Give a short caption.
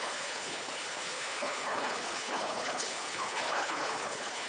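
Kempton's giant triple-expansion steam pumping engine running, its connecting rods and crank turning with a steady mechanical clatter. The noise swells in a slow regular beat with each turn, and sharp clicks come through now and then.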